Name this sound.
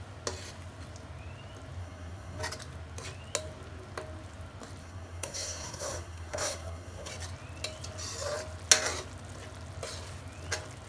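frying pan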